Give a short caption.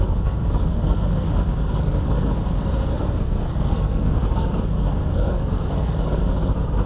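Steady wind rush on the microphone of a camera riding along on a road bicycle, a deep, even roar without breaks, mixed with the road noise of the moving bike.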